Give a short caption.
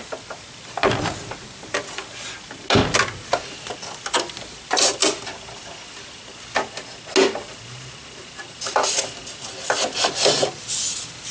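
Handling of a Brother LX3817 sewing machine's plastic body and its cardboard packing insert while unpacking: scattered knocks, clicks and rubbing.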